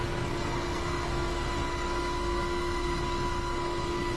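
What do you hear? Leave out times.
Cabin noise of an MH-60 Jayhawk helicopter with twin turboshaft engines in flight, heard from inside the cockpit: a loud, steady drone with several steady whining tones over it.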